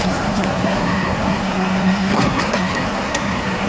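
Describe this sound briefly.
BMW X1 electric tailgate closing.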